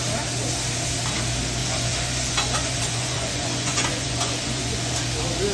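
Vegetables sizzling on a hibachi flat-top griddle as they are stirred and tossed with a metal spatula, with a few sharp clicks of the spatula against the steel plate midway through.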